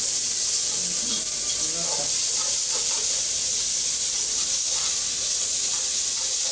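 Onions, pepper and carrot sizzling as they fry in a pan for samosa filling, a steady hiss, with a spoon stirring and scraping now and then.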